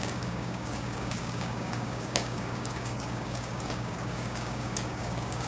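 Charcoal burning in a chimney starter, crackling with small irregular pops and ticks; a sharper pop about two and a half seconds in and another near the end.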